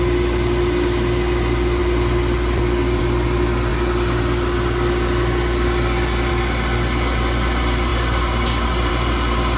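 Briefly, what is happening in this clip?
Steady industrial drone of a running cement plant's machinery: a continuous low hum with a steady mid-pitched tone over it.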